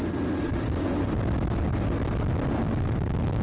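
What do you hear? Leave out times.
Twin Suzuki outboard motors accelerating.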